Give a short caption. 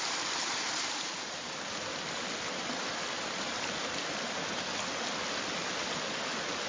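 Small mountain stream rushing and splashing over mossy rocks in little cascades, a steady sound of running water. The stream is running high after a lot of rain.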